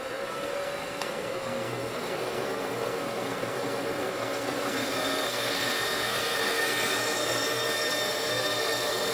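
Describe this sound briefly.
Delta 14-inch bandsaw running and ripping along a pencil line in a straight board, a test cut to find the blade's drift.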